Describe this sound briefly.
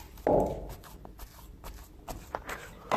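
Wooden pestle pounding boiled potatoes and green chilli spice mix in a clay mortar.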